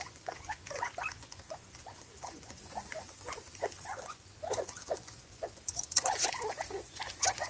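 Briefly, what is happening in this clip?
Francolins pecking seed off a wooden stump: a faint, irregular patter of quick beak taps and scratches.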